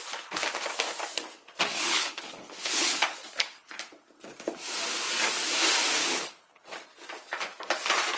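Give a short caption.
Wrapping paper rustling and rubbing as hands fold it around a box and smooth it flat, in irregular strokes.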